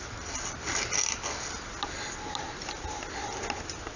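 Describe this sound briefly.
Wire scraping and rasping as it is pulled tight and twisted around a metal post with pliers.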